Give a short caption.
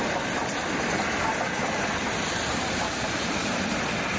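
Three coupled 4-6-2 steam locomotives, LNER A1 60163 Tornado, BR Britannia 70000 and LNER A4 60019 Bittern, running through as a triple header with their carriages.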